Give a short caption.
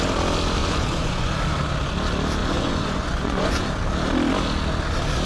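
Off-road motorcycle engine running and revving up and down under changing throttle as the bike is ridden along a dirt trail, with a few sharp knocks over the bumps.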